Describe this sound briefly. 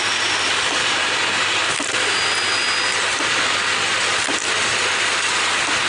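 CX-YGF e-liquid filling, plugging and capping machine running: a steady mechanical whirr over a low hum.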